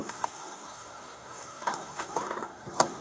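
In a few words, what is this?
handling noise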